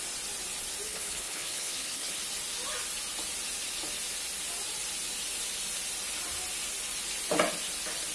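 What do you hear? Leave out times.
Oil sizzling steadily in a pan as seasonings are sautéed until fragrant.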